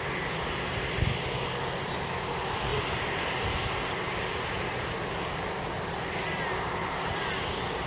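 Valtra T174's 7.4-litre six-cylinder diesel engine running steadily under load, pulling a five-furrow reversible plough through the soil. Near the end, a few short rising-and-falling bird calls sound over it.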